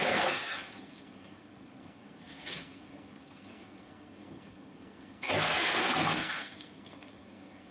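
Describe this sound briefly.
Fine aquarium gravel scooped from a plastic bowl and poured into a glass aquarium.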